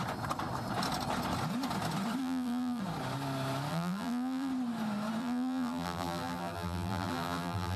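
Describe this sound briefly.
Rally car's turbocharged four-cylinder engine driven hard on a gravel stage, its revs climbing and dropping again and again through the gear changes.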